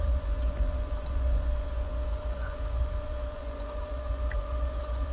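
Steady low electrical hum and hiss of the recording setup, with a faint steady tone above it and a few faint ticks.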